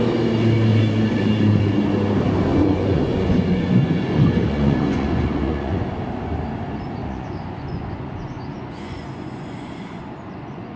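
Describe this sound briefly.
A train passing through the station. Its steady low running note has a higher whine above it.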